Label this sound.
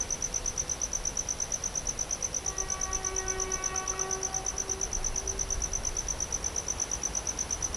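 coal train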